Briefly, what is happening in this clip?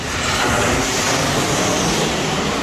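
Airplane flying low overhead on its approach to land.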